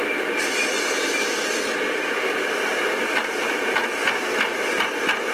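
Steady engine and road noise heard inside a moving Daimler car, with a brief higher hiss about half a second in. In the second half comes a run of short, sharp rattles and clicks from the car's body or trim.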